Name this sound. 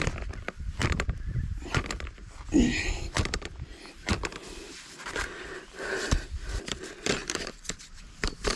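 wood block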